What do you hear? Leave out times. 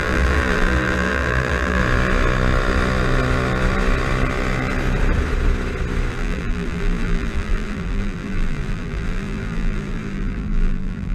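Yamaha YZF-R125's single-cylinder four-stroke engine running at a steady cruise, heard with wind rush from the helmet-mounted camera.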